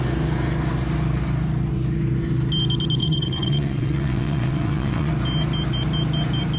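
Diesel engine of a heavy construction machine running steadily under load, with its backup alarm beeping in two runs: briefly about two seconds in, then again from about five seconds in.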